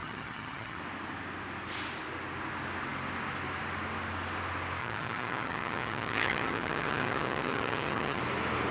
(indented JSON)
{
  "title": "L'Aquila, Collemaggio - 2017-05-29 01-Collemaggio",
  "date": "2017-05-29 12:42:00",
  "latitude": "42.34",
  "longitude": "13.40",
  "altitude": "688",
  "timezone": "Europe/Rome"
}